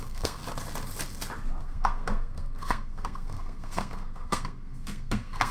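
Cardboard boxes and packaging crinkling and rustling as hands rummage through a plastic bin, with irregular light knocks and scrapes from handling.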